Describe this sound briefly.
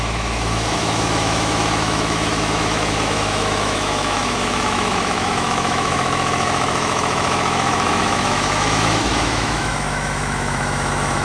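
Farm tractor's diesel engine running steadily.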